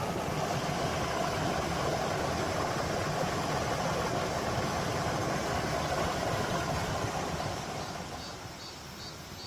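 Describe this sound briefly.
Mountain stream running over small rocky cascades.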